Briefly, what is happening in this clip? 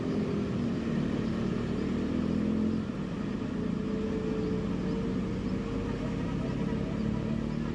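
Mercedes-Benz heavy truck's diesel engine pulling hard in a low gear as it climbs a steep hairpin, with a steady whining tone over the engine.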